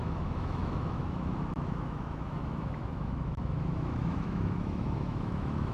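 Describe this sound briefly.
Motorcycle engine running at low speed in slow, congested traffic, with the noise of surrounding cars and motorbikes.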